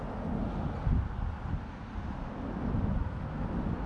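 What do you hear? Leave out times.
City street traffic: road vehicles driving past in a steady rumble of engines and tyres.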